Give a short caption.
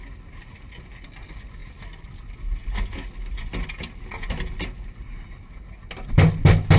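Outboard motor of a crawfish skiff idling under the rustle and clicking of crawfish being sorted by hand in a metal tray.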